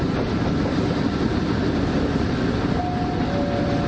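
KiHa E130 diesel railcar running, a steady rumble of engine and wheels on the track. A steady whine joins in about three seconds in.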